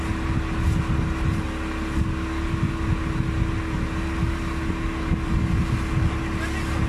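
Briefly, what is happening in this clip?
Outboard motor of a small open fibreglass fishing boat running at a steady cruising speed, with a steady engine hum and wind buffeting the microphone.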